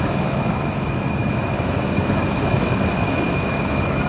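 Rhaetian Railway Capricorn electric multiple-unit coaches rolling past close by: a steady rumble of wheels on the rails with a constant high whine over it.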